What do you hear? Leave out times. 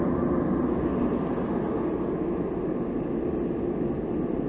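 Gas forge running with a steady roar and hum.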